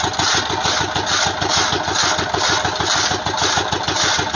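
Engine-driven chaff cutter running, its small engine thudding rapidly and evenly while dry fodder stalks are fed in and chopped.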